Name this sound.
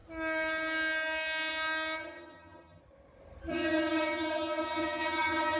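train horn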